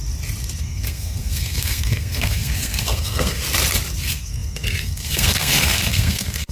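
Dry leaf litter rustling and crackling as someone moves and handles freshly picked mushrooms, with irregular small clicks and a louder stretch of rustling about five and a half seconds in.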